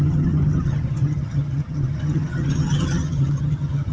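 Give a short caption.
Moving car's road and engine noise heard from inside the cabin: a steady low rumble.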